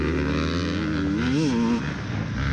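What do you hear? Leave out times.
2017 KTM 150 XC-W single-cylinder two-stroke dirt bike engine, heard from on the bike, revving up and down over and over as the throttle is worked through the track's jumps and turns.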